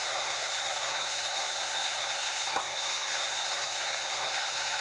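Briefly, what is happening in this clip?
Sawmill band saw ripping lengthwise through a large log: a loud, steady rush of the blade cutting wood, with a high whine held over it.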